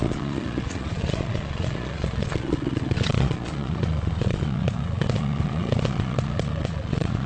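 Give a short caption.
Trials motorcycle engine running at low revs with short throttle blips and sharp knocks as it is ridden slowly over roots and logs.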